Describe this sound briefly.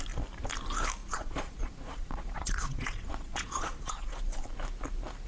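Close-miked eating: a person biting and chewing small orange pieces, a steady run of crisp little clicks and crunches.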